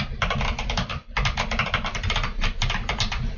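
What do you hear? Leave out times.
Fast speed-typing on a YMDK Wings Arisu-layout mechanical keyboard with Akko Jelly Black linear switches and Akko Neon keycaps: a dense, continuous clatter of keystrokes, broken by several brief pauses.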